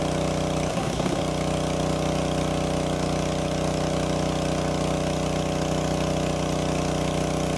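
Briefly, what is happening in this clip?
Small engine-driven water pump running steadily.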